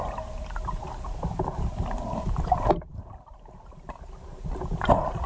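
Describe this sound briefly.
Muffled underwater rumbling and gurgling of moving water heard through an underwater camera while a diver swims and struggles with a speared pike.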